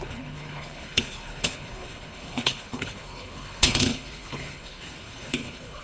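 Liver, carrots and saba banana sizzling in a stainless steel pot while being stirred, with a cooking utensil clinking and scraping against the pot several times, loudest about four seconds in.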